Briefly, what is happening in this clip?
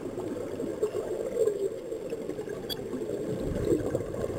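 Scuba regulator exhaust bubbles gurgling past the underwater camera, swelling and fading in long swells with the diver's breaths.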